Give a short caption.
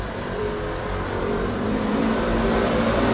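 Street traffic: a car's engine running and growing steadily louder as it approaches along the road.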